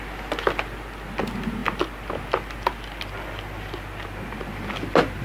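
Irregular light clicks and taps of equipment being handled on a workbench, with one sharper, louder click about five seconds in.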